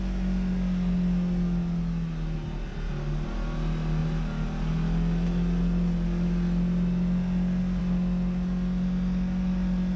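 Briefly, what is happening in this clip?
Segway Villain side-by-side's engine running steadily under way off-road.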